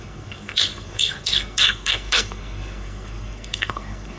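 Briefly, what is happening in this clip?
A person's sharp breath into the microphone.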